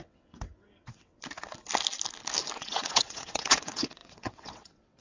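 Foil wrapper of a hockey card pack being torn open and crinkled by hand, a dense crackle lasting about three and a half seconds from just under one and a half seconds in. Before it, a few light clicks of trading cards being handled.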